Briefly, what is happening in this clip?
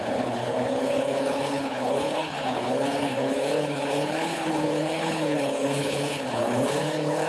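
Rally car engine under hard driving, revving up and falling back over and over.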